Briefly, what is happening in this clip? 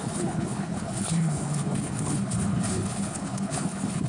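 Inside a moving car: a steady low hum of engine and tyres, with many light, irregular clicks and rattles over it.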